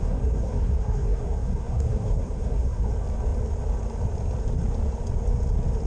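Wind buffeting the microphone of a camera riding on a moving bicycle: a continuous, uneven low rumble.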